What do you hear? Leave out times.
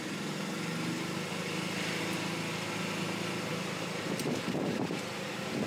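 Golf cart driving along a street.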